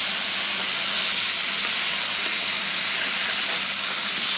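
Loud, steady sizzling hiss of food frying in hot oil.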